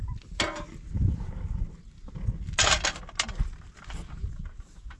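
Livestock calling, mixed with scattered sharp knocks.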